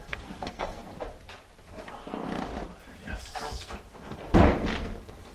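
Light steps and small knocks, then a door shutting with a loud thud about four and a half seconds in.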